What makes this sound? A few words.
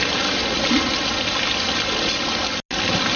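water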